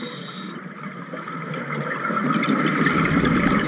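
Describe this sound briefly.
Scuba diver breathing through a regulator underwater.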